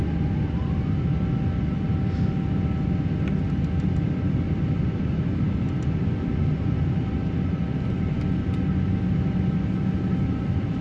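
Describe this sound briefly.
Airbus A350-900 cabin noise during the climb: the steady rumble of its Rolls-Royce Trent XWB engines and airflow.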